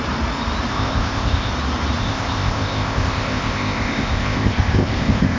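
Steady road traffic noise with a constant deep rumble; a faint engine hum comes in near the end.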